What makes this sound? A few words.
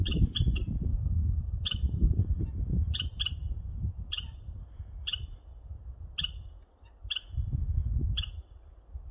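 squirrel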